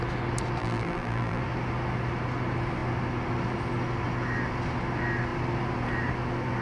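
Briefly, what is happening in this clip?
A steady low mechanical hum from a running motor.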